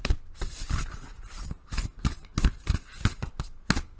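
A deck of tarot cards being shuffled by hand, the cards snapping and slapping against each other in an irregular run of quick sharp clicks.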